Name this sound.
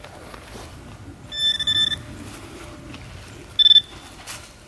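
metal detector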